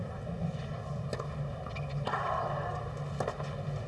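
Tennis racket strikes on the ball in a rally: three sharp hits about a second apart, faint against a quiet background.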